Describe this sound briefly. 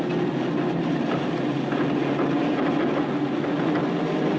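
A rail vehicle running along track: a steady rumble with scattered clicks and knocks from the wheels on the rails.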